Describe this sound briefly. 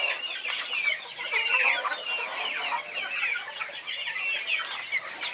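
A mixed flock of chickens clucking and chattering while they feed at a trough: a dense, continuous mix of short overlapping calls from many birds.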